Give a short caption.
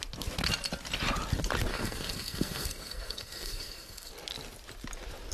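Boots and hands scrambling up a steep rocky slope: irregular scuffs, knocks and crunches on rock and dry forest litter.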